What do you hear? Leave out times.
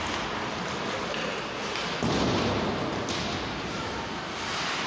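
Ice hockey play in an echoing indoor rink: puck and sticks knocking and thudding against the boards and ice over a steady background of play noise.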